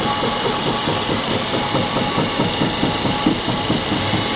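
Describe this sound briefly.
LEHRA 70 mm briquetting press running under a flywheel drive, with a steady fast knocking and clatter over a constant machine whine.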